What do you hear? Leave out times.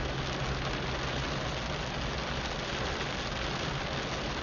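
Rain falling steadily on a moving car, heard from inside the cabin, over the steady low hum of the car and its tyres on the wet road.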